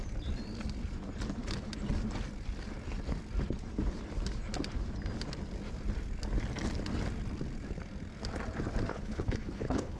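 Sonder Evol GX mountain bike riding down a dirt trail: a steady rolling rumble of tyres on the ground with frequent sharp clicks and rattles as the bike hits roots and bumps.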